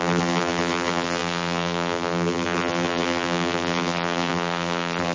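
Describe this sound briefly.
Ocean surf.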